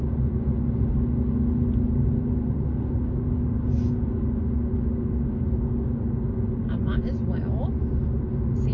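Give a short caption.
Car cabin noise while driving at road speed.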